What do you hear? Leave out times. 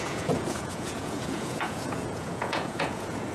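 A handful of faint, sharp clicks and light taps of metal parts being handled as the oil drain tube fitting, fitted with a new O-ring, is threaded back into the mower engine by hand.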